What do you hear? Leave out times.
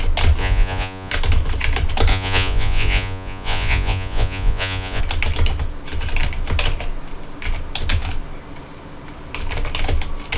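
Typing on a computer keyboard: a fast, uneven run of key clicks.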